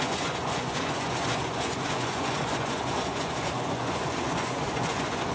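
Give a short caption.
Golf ball washing machine running steadily: a low motor hum under a dense rattle of golf balls and water tumbling in its tub.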